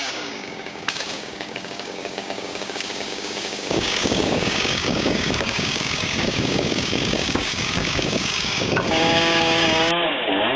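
Gas chainsaw running up in a tree, cutting wood, its engine note falling and climbing again several times as the throttle is let off and squeezed.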